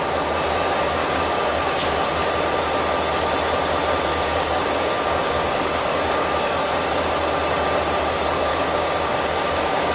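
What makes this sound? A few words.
diesel locomotive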